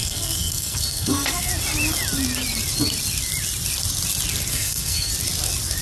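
Raw meat patties sizzling on the grate of a hot charcoal grill, a steady hiss, with a few short taps as more patties are laid down.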